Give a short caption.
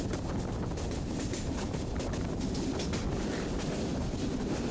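Passenger train running along the track, a steady loud rumble and rattle of the carriage and its wheels on the rails, heard at an open carriage window.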